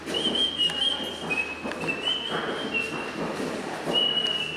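Class 444 electric train's wheels squealing on a curve of track: a shrill screech that starts about a third of a second in, jumps between a few pitches and comes and goes, over the rumble of the moving train.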